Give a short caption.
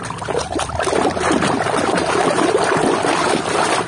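Muddy water splashing and sloshing as a plastic toy dump truck is swished back and forth in it by hand, washing the mud off.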